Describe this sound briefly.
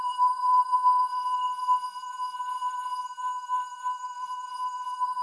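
A steady 1 kHz reference tone that does not change in pitch or level. It is the line-up tone played with colour bars at the head of a broadcast tape, used for setting audio levels.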